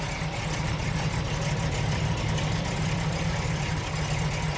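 A 350 small-block V8 crate engine in a 1963 Chevy Nova, running steadily at low speed near idle as the car creeps forward.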